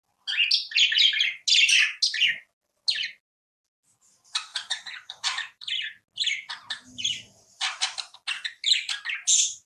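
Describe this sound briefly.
Origami paper crinkling and rustling in short, irregular bursts as it is folded and creased by hand, with a few louder crackles.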